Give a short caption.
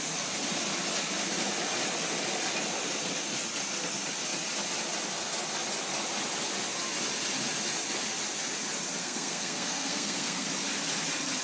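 Several battery-powered Plarail toy trains running at once, their small motors and gearboxes whirring and their wheels rattling on plastic track as one steady, even hiss.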